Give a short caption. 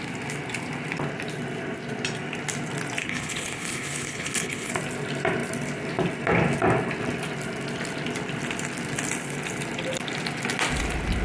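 Fritters sizzling in hot oil in a frying pan, a steady hiss. A few sharp clinks of a utensil against the pan or bowl come late on.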